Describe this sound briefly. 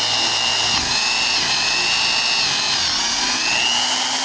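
Old Black & Decker 1/4-inch electric drill, freshly cleaned and greased, running and boring into a block of wood with a steady high whine. The pitch dips briefly a few times as the bit bites and loads the motor.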